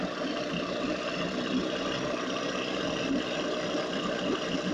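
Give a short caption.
1980 Johnson 7.5 hp two-stroke twin-cylinder outboard motor running steadily with its cowling off, its leg in a water-filled test tank. It is a former non-runner now running.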